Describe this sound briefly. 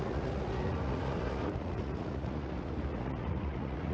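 Sportsman stock car racing engine at full race pace, heard onboard.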